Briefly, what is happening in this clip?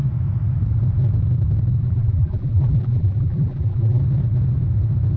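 Steady low rumble with no distinct events, picked up by an outdoor nest-camera microphone.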